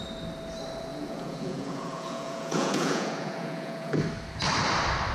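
Squash being played on a wooden court: a high shoe squeak at the start, then a sharp crack of the ball about three and a half seconds in, followed half a second later by a louder burst of noise. A faint steady hum runs underneath.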